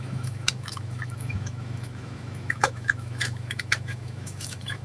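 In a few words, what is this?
clicks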